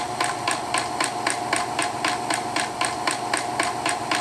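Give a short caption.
Singer Featherweight sewing machine stitching at a steady speed.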